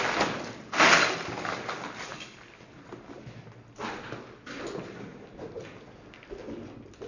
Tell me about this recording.
In a completely forgotten tunnel in an underground mine, walking in a very thick layer of calcite. Walking there is breaking calcite and this makes harsh noises.